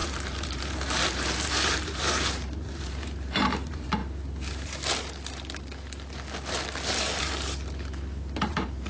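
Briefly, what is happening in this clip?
Thin plastic bag crinkling and rustling as it is opened and handled and flatbread wraps are slid out of it, in irregular bursts.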